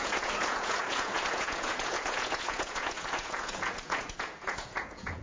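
Audience applauding, dense clapping that thins out to scattered claps near the end.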